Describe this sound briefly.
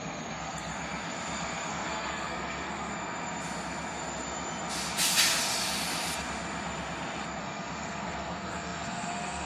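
Three EMD SD40-2 diesel locomotives working hard as they pull a loaded grain train at low speed: a steady, heavy diesel engine drone.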